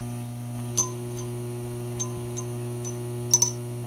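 A wall switch clicks on, then a neon sign hums with a steady electrical buzz, broken by a few small irregular ticks and crackles.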